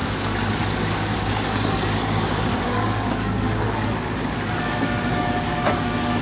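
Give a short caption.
SANY wheeled excavator's diesel engine running steadily under work as the machine digs and loads a dump truck.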